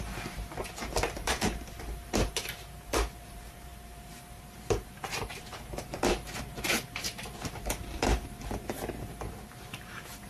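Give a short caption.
A calico cat pawing and scratching at the bottom of a closed wooden door, making irregular sharp knocks and scrapes, about a dozen spread out with pauses between them.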